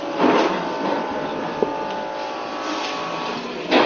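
Small electric pump of a Medilis automatic upper-arm blood pressure monitor running steadily, inflating the cuff for a reading. Two short bursts of noise come about half a second in and near the end, with a small click just before two seconds.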